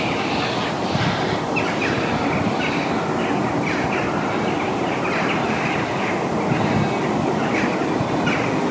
Schlosspark Herten, Lieferantenzufahrt zur LWL-Klinik - Vogelgezwitscher im Schlosspark Herten
Birds chirping on a mild February evening in the park of Herten, Germany. Recorded with my iPhone 5.
Herten, Germany